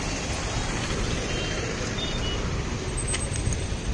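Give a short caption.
Steady din of heavy city road traffic, motorbikes, auto-rickshaws and cars running on a crowded main road below, with wind rumbling on the microphone.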